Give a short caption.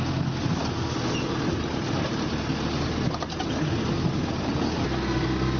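A 4x4's engine running as it drives over a rough, muddy dirt track, its pitch rising and falling as the driver works the throttle.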